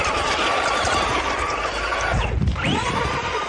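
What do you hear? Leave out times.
A small RC buggy's electric motor whining as it drifts on snow, the pitch rising and falling with the throttle and cutting out briefly a couple of times.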